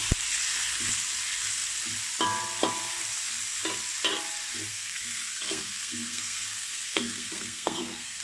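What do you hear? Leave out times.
Sliced onions sizzling in hot oil in a metal wok, with a metal spoon scraping and clinking against the pan a dozen or so times as they are stirred.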